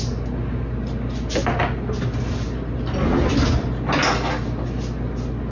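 Minced garlic jar being opened and handled: a sharp click near one and a half seconds in, a short scraping rustle about three seconds in, then another click, over a steady low hum.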